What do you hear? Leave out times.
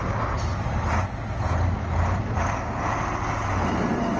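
Heavy diesel engines of a KamAZ and a Ural army truck running hard under load as the two trucks pull against each other on a tow strap, the engine note rising and falling several times.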